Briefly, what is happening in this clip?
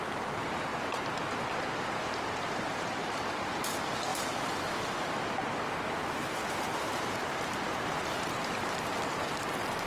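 Steady rush of river rapids.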